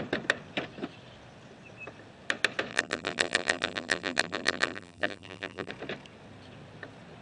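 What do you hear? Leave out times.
Hammer driving the retaining pin through a riding mower's steering wheel hub and shaft.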